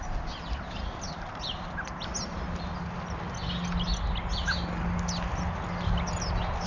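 Garden birds giving short, scattered chirps in the background, with light tapping as a bullfinch pecks at seed on a wooden bird table.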